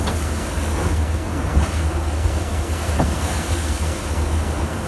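Strong wind rumbling on the microphone over the steady rush of a rough, storm-tossed sea, with waves and spray breaking.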